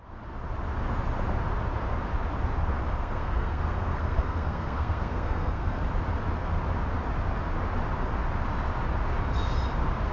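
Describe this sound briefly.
Peak Class 45 diesel locomotive's Sulzer 12LDA28-B engine approaching, a steady low rumble that slowly grows louder.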